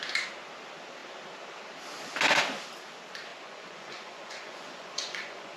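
Soft clicks, then one louder short click about two seconds in and a few fainter ones near the end: a GoPro's shutter sounding as remote-triggered photos are taken.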